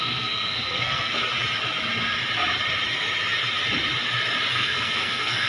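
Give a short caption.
Flat belt conveyor running: a steady mechanical hiss and rumble at an even level.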